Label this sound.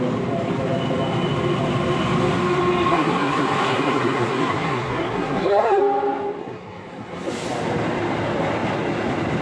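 train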